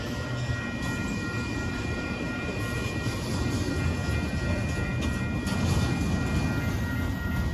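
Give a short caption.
Double-stack intermodal freight train rolling steadily past a grade crossing: a continuous rumble of steel wheels on the rails, with a few thin, steady high tones held over it.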